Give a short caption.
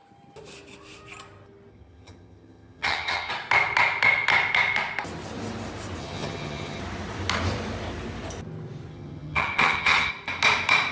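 A small wooden part being hand-sanded.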